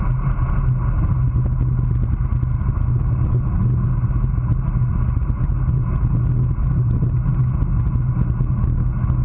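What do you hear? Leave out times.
Steady wind rumble and tyre-on-asphalt road noise picked up by a GoPro mounted on a racing road bike's handlebars, riding at about 22 to 30 mph.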